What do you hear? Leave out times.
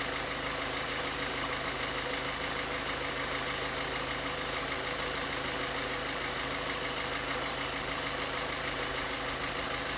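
Peugeot-Citroën 1.6 HDi common-rail diesel engine idling steadily, running on fuel drawn from a bottle through its fuel line during an injection-system cleaning.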